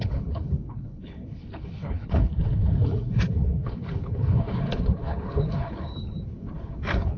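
Low, uneven rumble with scattered knocks and clicks from a fishing rod, line and gear being handled at a boat's stern.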